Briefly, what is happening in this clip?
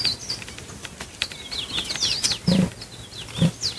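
Small birds chirping in quick, high, repeated notes, faint and steady through the bush.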